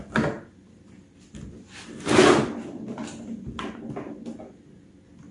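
PVC pipe pieces handled on a wooden workbench: a few light knocks, a louder clattering scrape about two and a half seconds in, then several lighter clicks and knocks that die away.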